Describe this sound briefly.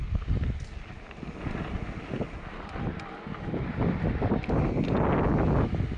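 Wind rushing over the microphone as an electric mountain bike rides fast down rough dirt singletrack. The noise rises and falls with speed, and tyre noise on the dirt and rocks runs through it, along with frequent short rattles and knocks as the bike goes over bumps.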